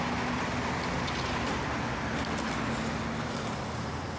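Steady rumble and hiss of road traffic, with a faint held engine tone and a few light clicks.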